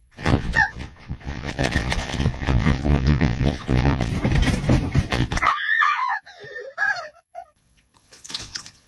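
A woman screaming loudly in long, harsh cries, from about half a second in until about five and a half seconds in, then a few shorter wavering cries that rise and fall in pitch.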